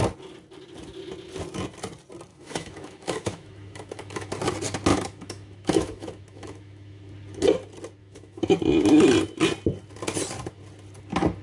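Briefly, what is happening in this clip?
Kitchen handling sounds: a few separate knocks and clicks.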